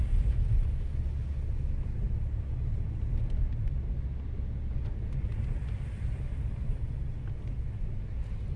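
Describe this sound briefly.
Car driving on a rain-soaked road, heard from inside the cabin: steady engine and tyre rumble.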